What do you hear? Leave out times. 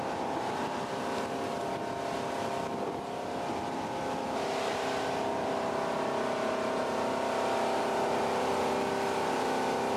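Engine of a 29-foot Maxum cruiser running steadily under way: a continuous drone with wind and water rushing past.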